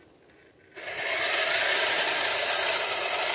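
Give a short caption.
Kyosho Blizzard RC snow tractor driving on snow, its twin Traxxas Titan 380 electric motors and geartrain whining as the rubber tracks run.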